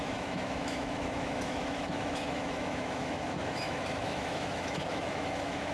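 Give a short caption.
Cat 336 Next Generation hydraulic excavator running steadily, its engine and hydraulics giving a constant hum. Its demolition attachment crunches into concrete and masonry.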